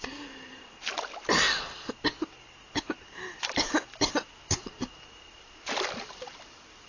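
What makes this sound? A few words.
vocal croaking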